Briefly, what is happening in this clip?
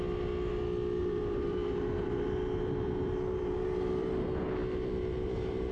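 50cc moped engine running at a steady cruising speed, a constant drone over rough wind noise on the microphone.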